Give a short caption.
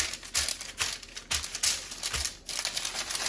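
Parchment paper crinkling and rustling as it is folded over the dough and pressed down by hand, with a few soft knocks on the counter.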